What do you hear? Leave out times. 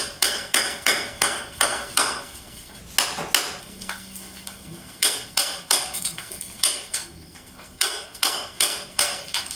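Hammering.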